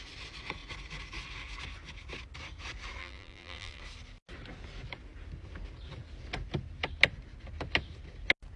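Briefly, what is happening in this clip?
Bristle detailing brush scrubbing a car's plastic dashboard air vent with cleaner.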